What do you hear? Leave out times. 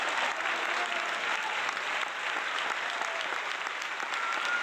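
Crowd applauding: dense, steady clapping.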